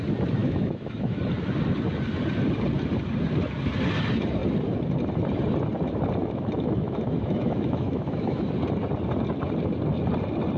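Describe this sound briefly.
Motorcycle riding through a flooded road: the engine running under steady wind noise on the microphone.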